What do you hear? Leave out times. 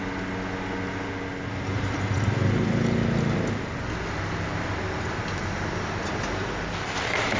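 Ash and charcoal being scooped in a charcoal grill pit over a steady machine hum.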